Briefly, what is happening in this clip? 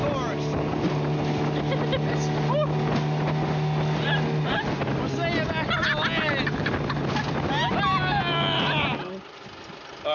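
Outboard motor on a small aluminium boat running at speed, a steady drone that dips in pitch a couple of times, with spray and wind on the microphone.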